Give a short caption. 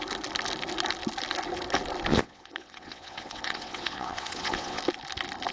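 Water rushing and sloshing around a camera held underwater while snorkeling, with scattered sharp knocks.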